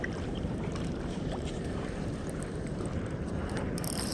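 Steady wind rumble on the microphone while a spinning reel is wound in. About four seconds in, a hissing splash starts as the hooked ladyfish thrashes at the surface.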